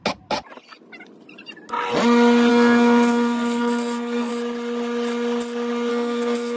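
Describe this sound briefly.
Hand file rasping on the metal hook end of a small tool, shaping it into a pick.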